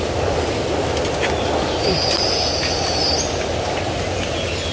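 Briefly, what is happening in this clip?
Steady outdoor background noise at a pond's edge.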